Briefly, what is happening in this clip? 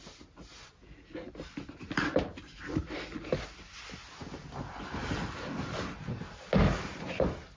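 A foot being worked into a stiff new Horween Chromexcel leather boot: leather rubbing and rustling, broken by several sharp knocks of the boot against the floor.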